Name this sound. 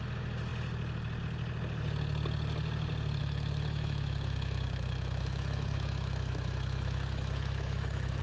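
tractor engine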